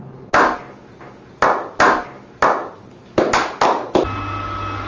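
Hand clapping: single slow claps about a second apart that quicken into a faster run, ending about four seconds in. A steady hum with a few held tones follows.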